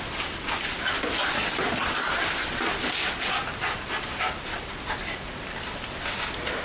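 Two poodles play-wrestling on a bed: faint scuffling and rustling of paws and bodies on the bedding, busiest in the first half.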